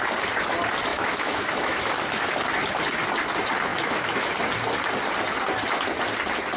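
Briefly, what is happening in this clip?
Audience applauding.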